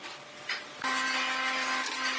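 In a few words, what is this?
power tool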